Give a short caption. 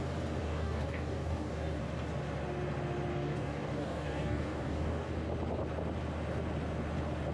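John Deere 5325 tractor's diesel engine running steadily at half throttle in road gear while pulling a hay rake, heard from the operator's seat.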